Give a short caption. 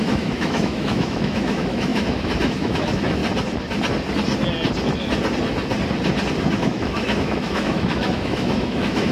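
Vintage steam-hauled railway carriage running along the track, heard from inside at the window: a steady rumble of wheels on the rails with clickety-clack.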